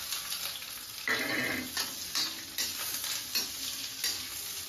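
Chopped onion and garlic dropped into hot oil in an iron kadai, frying with a steady sizzle. A metal spatula stirs them, scraping and knocking against the pan several times.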